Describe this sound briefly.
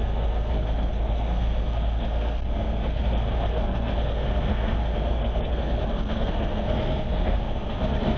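Car driving along a paved road, with steady engine and tyre road noise and a deep rumble that holds level throughout.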